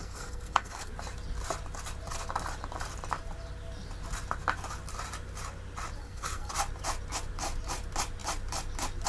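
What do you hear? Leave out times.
Hands rubbing and scraping at a pedestal fan's plastic blade and hub on the motor shaft.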